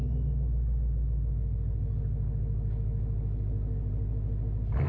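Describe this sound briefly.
2017 Ford Mustang GT's 5.0 Coyote V8 idling with a deep rumble through a Flowmaster Outlaw cat-back exhaust.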